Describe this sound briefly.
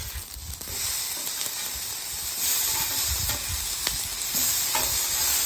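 Garlic fried rice sizzling on a hot steel flat-top griddle while a metal spatula scrapes and clicks against the griddle plate, tossing and chopping the crisping rice.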